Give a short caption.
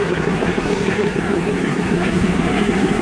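YDM4 metre-gauge diesel locomotive's ALCO 251 engine working hard under load, a loud, steady, heavy throb.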